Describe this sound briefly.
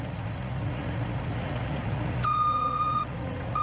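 John Deere 317G compact track loader's diesel engine running under load.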